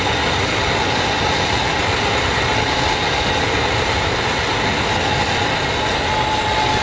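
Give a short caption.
Portable butane gas torch burning steadily: a continuous rushing hiss with a faint steady whistle running through it.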